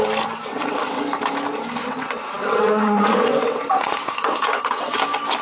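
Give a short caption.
Buckles on Alpinestars motocross boots clicking as they are fastened.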